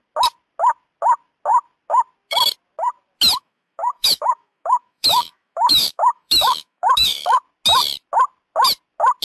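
Calls of a white-breasted waterhen and a beker, played together as a bird-lure recording. A steady run of short repeated notes comes about two to three a second, and louder, harsher calls join in from about two and a half seconds in until near the end.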